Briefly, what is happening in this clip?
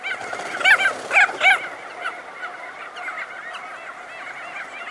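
Crested auklets calling close up.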